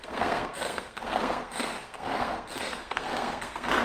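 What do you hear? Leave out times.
Peeled garlic cloves dropped and knocked one by one into the plastic bowl of a manual mini chopper.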